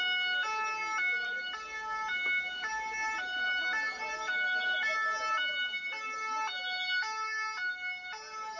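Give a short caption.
Two-tone emergency vehicle siren, steadily alternating between a high and a low pitch.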